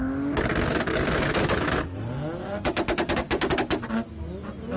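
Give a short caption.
Car engine revved hard several times, each climb in pitch giving way to a rapid, machine-gun-like crackle from the exhaust, amid crowd voices.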